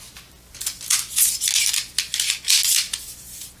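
A run of short, scratchy rustles and taps close to the microphone, with one sharp click in the middle: desk handling noise while no writing is being done.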